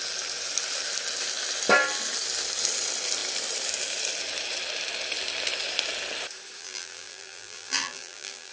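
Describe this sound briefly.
Food sizzling in a covered steel pan over a wood-fired mud hearth.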